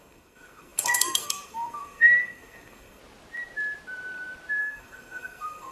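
A whistled tune: a slow run of clear, single notes, some held for about half a second, rising at first and then stepping downward toward the end. A brief clatter of clicks comes about half a second in, as the whistling begins.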